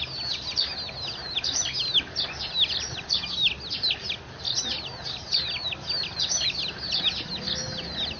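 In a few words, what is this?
birds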